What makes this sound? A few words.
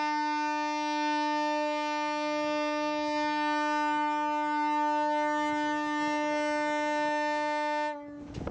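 ship horn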